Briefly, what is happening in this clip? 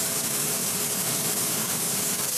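Steady hiss of a car-body paint booth, with painting robots spraying and booth air flowing, over a faint steady hum.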